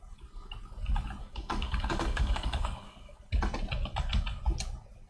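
Typing on a computer keyboard: two runs of quick keystrokes, the first starting about half a second in and the second just after the halfway point, with a short pause between them.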